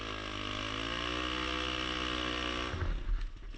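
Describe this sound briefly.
Kawasaki KLX110 pit bike's small single-cylinder four-stroke engine being ridden, revving up and falling back again and again.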